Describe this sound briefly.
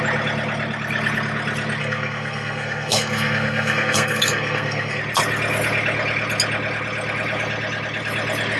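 A SiteMaster root-cutting tool chopping into soil and a thick tree root: several sharp strikes.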